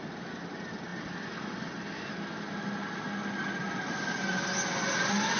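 Diesel engine of a heavy waste collection truck approaching and growing steadily louder. A loud hiss comes in about three and a half seconds in as it draws close.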